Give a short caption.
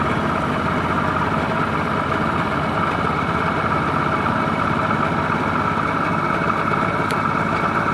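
A log barge's engine running steadily as the barge backs away from shore.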